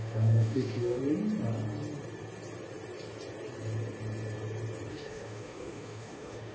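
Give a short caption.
Shower spray from a Bluegaz gas instantaneous water heater with its burner lit: a steady rushing hiss with a low hum, the heater now firing instead of only clicking.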